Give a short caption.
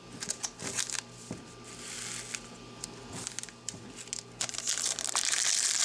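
Foil trading-card packs being torn open and their wrappers crinkled by hand, with packs and cards handled on a table.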